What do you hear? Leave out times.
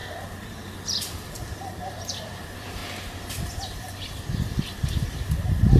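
Small birds chirping.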